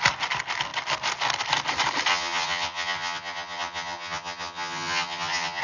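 Dog eating dry kibble from a stainless steel bowl: rapid, irregular crunching with pieces clattering against the metal, stopping suddenly near the end.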